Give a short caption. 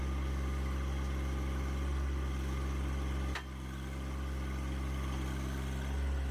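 John Deere 1025R compact tractor's three-cylinder diesel running steadily under load as the tractor, stuck in soft ground, pushes with its loader's brush crusher to get free.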